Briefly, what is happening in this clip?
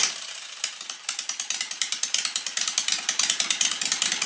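Generac home-standby V-twin engine, converted to run on gasoline through added carburetors, running through two short straight exhaust pipes with a rapid, even firing beat. Its sound changes level a couple of times.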